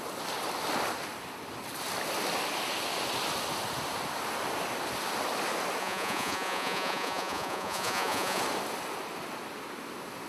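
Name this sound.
ocean waves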